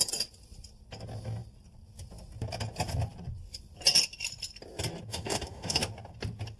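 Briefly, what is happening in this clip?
Tools clinking and scraping on the metal fittings of a flexible gas supply line as it is connected to a gas fireplace insert.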